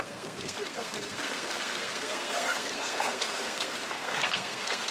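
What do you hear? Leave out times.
Steady rain falling, with scattered drops tapping sharply close by.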